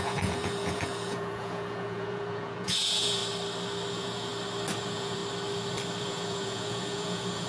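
Steady hum with a few light clicks, and a short burst of hiss about two and a half seconds in.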